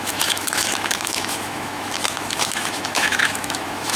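Small clear plastic packet from a surprise egg crinkling and crackling as it is handled, a run of soft irregular crackles.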